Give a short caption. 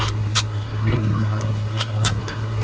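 A steady low hum on a fishing boat.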